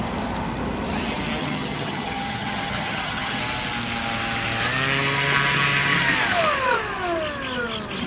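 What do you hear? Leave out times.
Electric brushless motor and propeller of a Dynam Sbach 342 RC plane on a 4S battery, taxiing on grass.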